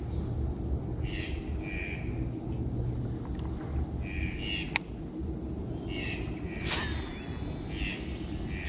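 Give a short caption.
Insects droning steadily at a high, even pitch.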